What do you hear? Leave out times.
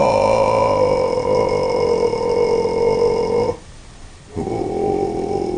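A person's voice holding long, low sustained notes, four of them separated by short pauses, its main resonance drifting slowly up and down, as a practised vocal technique.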